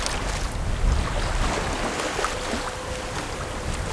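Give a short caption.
Wind buffeting the microphone over the rush of water and waves along the hull of a sailing yacht under way.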